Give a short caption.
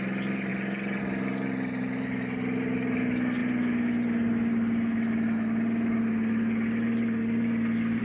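Lifted pickup truck engine running.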